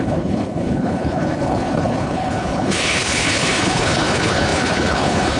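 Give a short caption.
Small jet turbine engine on a garden tractor running, a loud steady rushing roar with a high whine on top.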